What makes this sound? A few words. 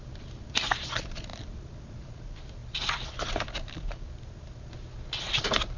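book pages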